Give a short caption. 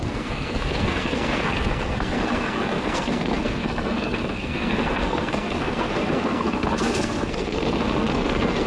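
A Scott Ransom 900 full-suspension mountain bike riding fast down a rough dirt singletrack: wind buffeting the microphone and tyres rolling over dirt and rocks, with scattered knocks from the bike.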